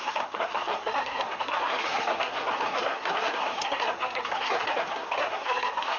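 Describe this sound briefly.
Steady rain pattering on a VW Beetle's metal roof, heard from inside the car.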